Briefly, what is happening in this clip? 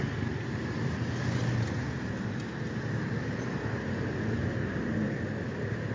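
Steady road traffic noise, with vehicle engines running.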